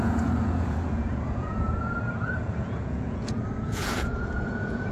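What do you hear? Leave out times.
Emergency vehicle siren passing.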